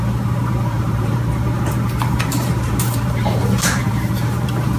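Steady low hum, with scattered light scuffs and clicks from about one and a half seconds in as a cat pounces and twists after a wand toy on the carpet; the sharpest click comes about three and a half seconds in.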